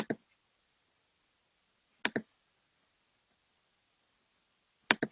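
Three computer mouse clicks, about two to three seconds apart, each a quick press-and-release pair, in near silence: clicking through the screen to stop a Zoom screen share.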